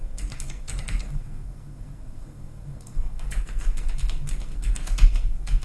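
Typing on a computer keyboard: a quick run of keystrokes, a pause of about a second and a half, then a longer run of keystrokes.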